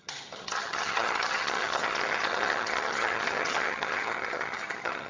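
An audience applauding: many hands clapping together, building quickly after a sharp start and beginning to die away near the end.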